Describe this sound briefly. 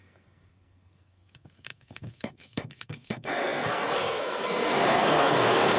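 Handheld gas cartridge torch burning with a steady hiss, heating a bent hole-punch piston red-hot to straighten it. A run of clicks comes first.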